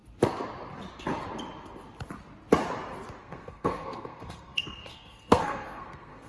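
Tennis rally on an indoor court: a tennis ball struck by rackets and bouncing, six sharp hits about a second apart, each echoing in the hall. Two short high squeaks come between the hits.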